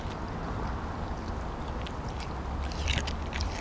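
Siberian husky chewing and mouthing a whole raw mackerel: scattered wet clicks and crunches, most of them near the end, over a low steady rumble.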